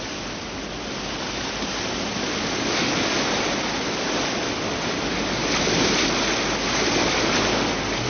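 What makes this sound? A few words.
waves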